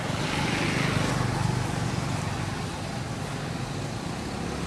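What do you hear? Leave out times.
Road traffic: a steady rumble.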